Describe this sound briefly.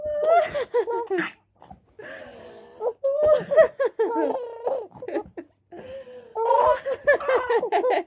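A baby about four months old laughing in a string of short, high-pitched bursts, with breathy gasps between them.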